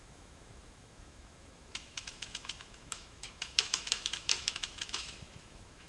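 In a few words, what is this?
paintball marker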